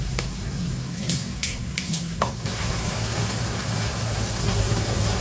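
Fish steaks frying in hot oil in a wok over medium heat: a faint sizzle with a few scattered crackles, turning into a fuller, even hiss about halfway through, over a low steady hum.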